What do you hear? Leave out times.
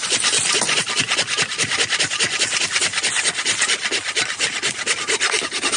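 Dry fallen leaves and brittle twigs crackling and rustling as they are trampled and pulled at while firewood is gathered.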